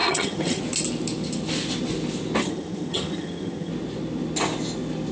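A few light, separate clicks and taps of a serving spoon against a metal cooking pot, with quiet gaps between them.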